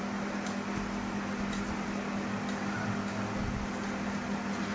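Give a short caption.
Steady machine hum with a constant low tone and a fan-like whoosh, with a few faint clicks.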